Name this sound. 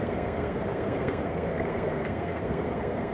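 stream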